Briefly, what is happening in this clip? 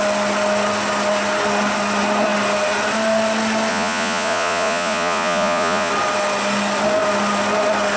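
Electric surfboard jet drive, its electric motor spinning the jet pump impeller at high rpm under a load of about 50 amps in a test tub: a steady motor whine over churning, frothing water.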